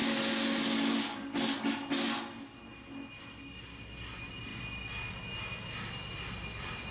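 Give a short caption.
Norfolk & Western 611's three-chime steam whistle blowing: two short blasts.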